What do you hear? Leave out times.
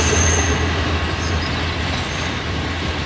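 Passenger train pulling away behind two diesel locomotives: a steady low engine drone with the rumble and clatter of the coaches' wheels over rail joints and points, and a little wheel squeal.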